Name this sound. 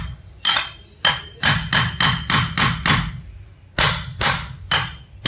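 hammer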